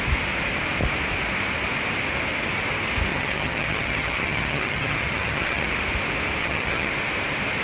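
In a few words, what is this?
hiss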